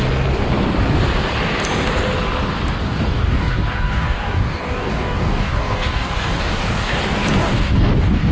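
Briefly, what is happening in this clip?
Wind buffeting a small action-camera microphone over the steady rumble of city street traffic.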